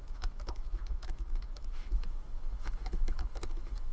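Irregular small clicks and taps as a hook works rubber bands over the plastic pins of a Rainbow Loom, over a steady low hum.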